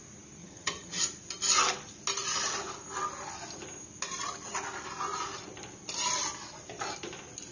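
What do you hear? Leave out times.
A slotted steel spatula scraping and clinking against a metal kadai as a watery curry gravy is stirred.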